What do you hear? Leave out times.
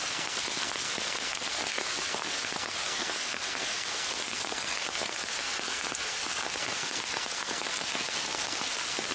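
Steady rain falling on forest leaves, a dense, even patter of drops. A few faint short chirps show now and then.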